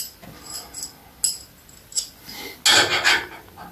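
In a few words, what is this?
hand tools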